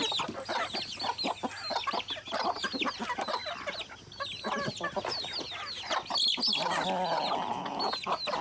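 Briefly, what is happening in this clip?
A flock of native chickens clucking as they feed, with small chicks peeping high and fast throughout.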